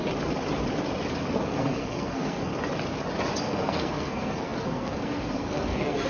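Steady rumble and clatter of moving walkways (airport travelators) running, with a few faint ticks.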